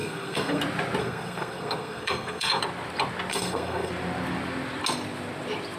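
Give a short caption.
A 22 mm steel combination wrench clinking against the lower diesel fuel filter housing of a truck as the filter is loosened and unscrewed: a string of sharp metallic clicks and clinks.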